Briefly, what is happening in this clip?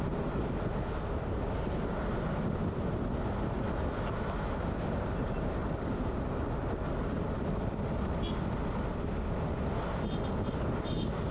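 Steady wind rush over the microphone with the road and engine noise of a motorcycle riding along.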